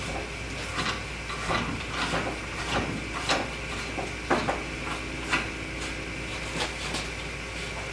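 Scattered plastic clicks and knocks as a kayak motor mount with battery box is handled and fitted against the kayak's side, the sharpest knock about four and a half seconds in.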